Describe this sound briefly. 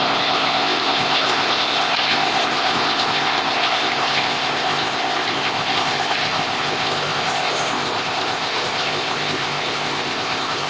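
Mixed vegetables sizzling and simmering in a pot on the stove: a steady hiss, with a few light clicks.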